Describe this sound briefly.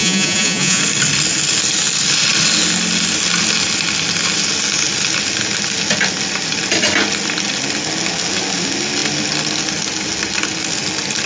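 Salmon fillets sizzling in a non-stick frying pan with no oil: a steady hiss with scattered sharp clicks and pops.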